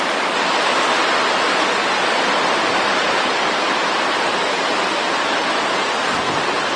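Hurricane-force wind and driving rain: a steady rushing noise.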